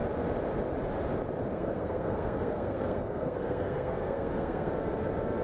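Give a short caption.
Onboard sound of a Bixler 1.1 RC glider in flight: a steady rush of wind over the airframe with the stock electric motor and propeller whining faintly, the pitch of the whine drifting a little.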